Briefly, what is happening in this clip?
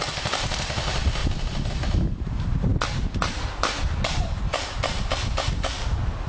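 Paintball markers firing in two long runs of quick pops.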